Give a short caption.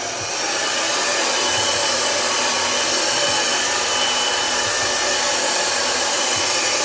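Handheld hair dryer running steadily on high speed, low heat, blow-drying short hair.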